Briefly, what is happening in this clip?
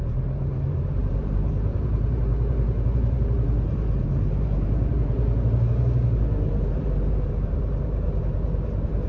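Scania Citywide LFA city bus heard from a passenger seat inside the cabin, its engine and drivetrain running with a deep rumble as it drives.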